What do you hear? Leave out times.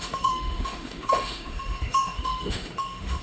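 A bell hung on livestock ringing over and over as the animal moves, a clear metallic ring.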